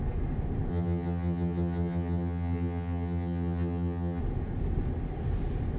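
Lorry diesel engine running as a low, steady rumble. A quick run of about ten light clicks comes a second in, and a brief hiss near the end.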